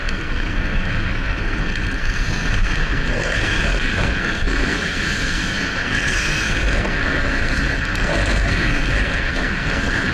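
Steady rush of wind and rolling wheel noise during a fast downhill ride, growing a little louder about two and a half seconds in.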